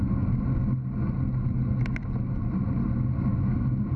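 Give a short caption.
Steady wind rumble and tyre-on-tarmac road noise picked up by a bicycle-mounted action camera while riding along a lane.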